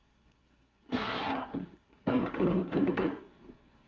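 Karate demonstration: a short sharp shout about a second in, then a longer run of heavy thuds and knocks from the blow landing.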